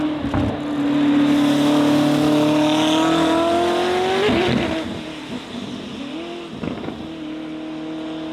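Koenigsegg Jesko Absolut's twin-turbo 5.0 L V8 accelerating hard, its pitch climbing steadily for about three and a half seconds. About four and a half seconds in it breaks off sharply at a gearshift, then carries on quieter and steadier as the car pulls away.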